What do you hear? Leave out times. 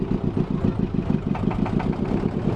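Engine of a river ferry launch running steadily under way, with a fast, even pulse.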